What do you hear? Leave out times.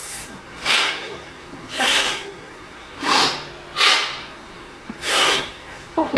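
Coffee tasters slurping brewed coffee hard off cupping spoons.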